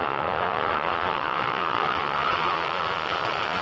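Steady jet noise from an EF-111A Raven's twin turbofan engines as the jet flies past.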